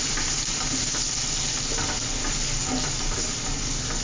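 Chopped peppers, onion and herbs sizzling in hot oil in a stainless steel sauté pan, stirred with a wooden spoon that makes soft scraping knocks. Near the end comes a sharper knock with a short metallic ring.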